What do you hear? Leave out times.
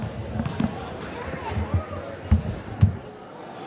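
Basketballs bouncing on a hardwood gym floor: a scatter of irregular low thuds.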